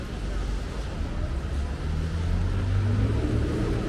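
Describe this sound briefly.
City street traffic on a wet night.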